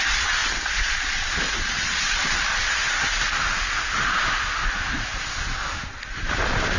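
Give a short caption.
Snowboard bases and edges sliding and scraping over soft spring snow.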